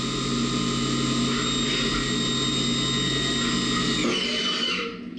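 Haas Mini Mill 2 CNC mill cutting 6 mm steel plate under flood coolant: a steady high spindle whine over hissing coolant and cutting noise. About four seconds in, the whine slides down in pitch and the sound drops away.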